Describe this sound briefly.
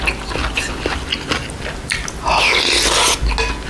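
Close-miked slurping of ramen noodles in beef seaweed soup, in several loud, sharp slurps with soft chewing clicks between them.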